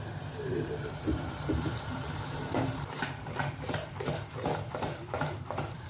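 Marinated chicken sizzling as it goes into a hot aluminium pot of onion-tomato masala. From about three seconds in come short metal knocks and scrapes, a few a second, as the pot is tossed on the gas burner to mix it.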